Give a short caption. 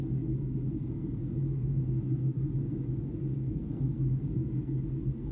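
Steady low drone of a Boeing 757-300's cabin in flight: engine and airflow noise heard from inside, unchanging throughout.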